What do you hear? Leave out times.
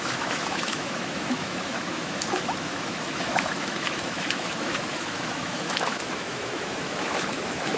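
Shallow forest stream flowing steadily, with many small splashes and sharp water clicks as hands work in the water.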